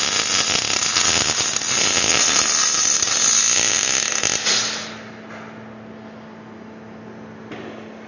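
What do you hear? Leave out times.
Robotic MIG welding arc on a steel truss joint, crackling and sizzling steadily.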